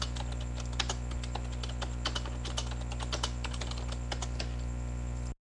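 Typing on a computer keyboard: irregular key clicks over a steady electrical hum. The sound starts just after the beginning and cuts off suddenly near the end.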